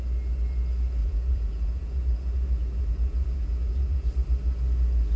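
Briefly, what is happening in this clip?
Low steady rumble of a car waiting in city traffic, heard from inside the cabin.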